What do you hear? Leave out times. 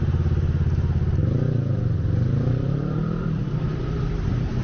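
Street traffic: cars and buses running along the road with a steady low engine drone.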